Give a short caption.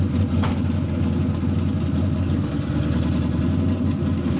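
A drag car's engine idling.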